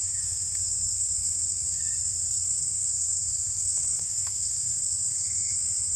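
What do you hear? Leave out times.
Steady, high-pitched chorus of insects shrilling without a break, with a few faint short bird chirps scattered through it over a low background hum.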